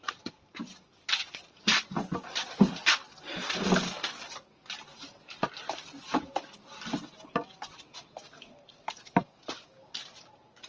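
Footsteps going down stone steps: a string of irregular taps and scuffs.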